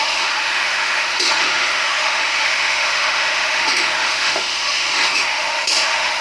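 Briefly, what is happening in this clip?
Chicken pieces sizzling as they fry in hot oil in a kadai over a high flame, while a metal spatula scrapes and clinks against the pan as the pieces are turned.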